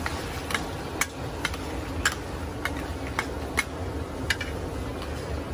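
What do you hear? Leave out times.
Stir-frying in a wok: a metal spatula clanks and scrapes irregularly against the pan over a steady sizzle.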